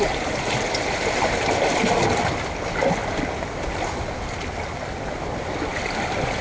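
Small waves washing against shore rocks: a steady wash of sea water. A few faint clicks sound about one to three seconds in.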